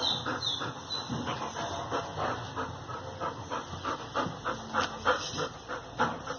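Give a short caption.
A large dog panting close by in quick, even breaths.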